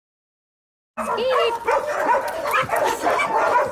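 Several dogs yipping, whining and barking excitedly, starting about a second in after silence, eager for food treats.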